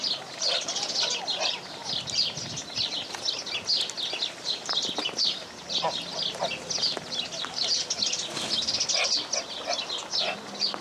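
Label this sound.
birds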